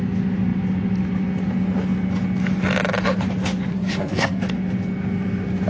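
Steady hum of an Airbus A320 airliner cabin, a low drone over a haze of air noise. Paper rustles as the in-flight menu's pages are turned about halfway through, with a few light handling clicks later.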